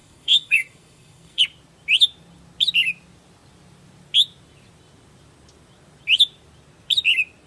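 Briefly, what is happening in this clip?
Red-whiskered bulbul giving flock-calling calls.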